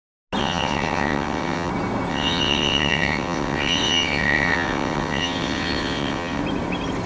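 Bald eagles calling: repeated series of high, rapid chittering notes, several birds overlapping, starting about half a second in over a steady background hiss.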